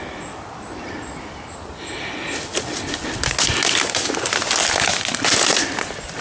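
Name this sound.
brush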